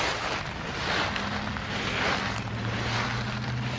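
Footsteps wading through deep dry fallen oak leaves, a crunching rustle that swells with each stride about once or twice a second. A low steady hum comes in about a second in under the rustling.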